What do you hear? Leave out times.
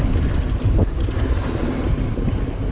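Wind rushing over the microphone of a mountain bike being ridden fast down a dirt slalom course: a steady low rumbling rush with a few sharp knocks from the bike.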